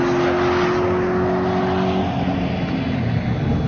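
Toyota GT86's naturally aspirated flat-four engine held at steady high revs on track; the note drops away about two seconds in and starts climbing again near the end.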